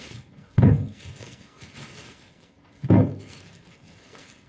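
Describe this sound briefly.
Bagged vegetables and a plastic food container being handled and set down on a counter.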